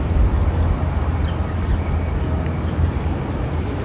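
Outdoor ambience: a steady low rumble, with faint high bird chirps scattered through it.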